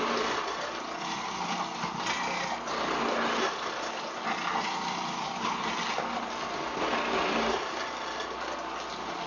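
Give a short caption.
Food processor motor running with its grating disc as onions are pushed through the feed tube, a steady, loud grinding.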